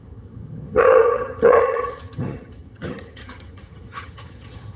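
A dog barks twice about a second in, the two barks close together, followed by a few soft clicks and taps.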